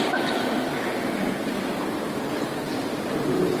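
Two sharp knocks about a third of a second apart near the start, over a steady background of a procession moving up the aisle inside a large church.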